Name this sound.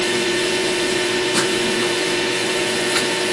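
electrical hum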